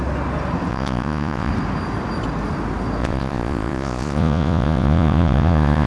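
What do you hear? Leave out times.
Steady motorway traffic noise.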